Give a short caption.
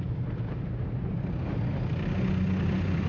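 Automatic car wash machinery heard from inside the car's cabin: a loud steady rumble and hum.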